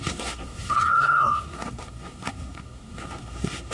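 A person whistling one short note that rises slightly and falls, about a second in, amid rustling of bedding and a few soft knocks.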